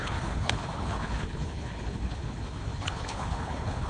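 Small wood fire of sticks burning, with a few sharp crackles over a steady low rumble of breeze on the microphone.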